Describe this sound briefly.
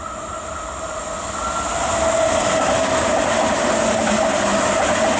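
Deutsche Bahn ICE train passing through the station at speed.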